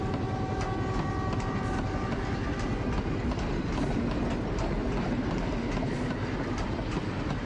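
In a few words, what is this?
train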